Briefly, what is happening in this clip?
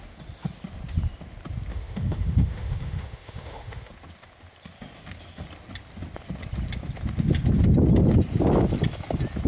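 Hoofbeats of a two-year-old buckskin Quarter Horse mare loping on soft dirt.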